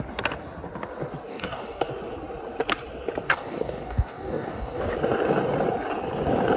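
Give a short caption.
Skateboarding: wheels rolling over concrete and brick pavers, repeated sharp clacks of the board popping and landing, and longer stretches of scraping as the board slides a metal handrail and grinds a concrete ledge.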